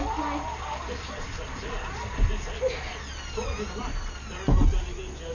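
A child doing a cartwheel on a carpeted floor: a dull thud as hands and feet land, about four and a half seconds in, with a smaller thump halfway through. A child's voice says 'no' at the start.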